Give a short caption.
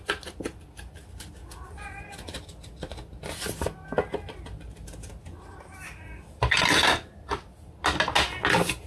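Hand paper-crafting at a desk: a long run of quick, light tapping and scraping strokes on paper.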